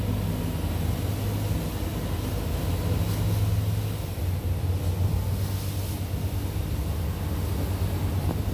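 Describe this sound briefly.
A pilot boat's engines running steadily at speed: a constant low drone, with the rush of the churning wake over it.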